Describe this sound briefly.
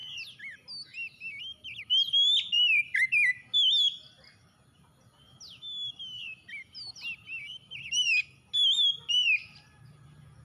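Oriental magpie-robin singing: phrases of loud, varied whistles, slurs and chirps, broken by short pauses.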